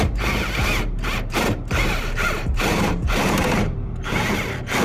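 Power drill with a driver bit screwing a locking bolt into the back of a TV wall-mount bracket, run in about ten short bursts as the trigger is pulsed to tighten it.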